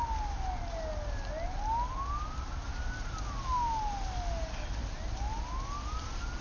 Prague, Rohanské nábřeží - rush hour city hum
city hum and sirens heard from within a bamboo bush near the river.
(SD702, DPA4060)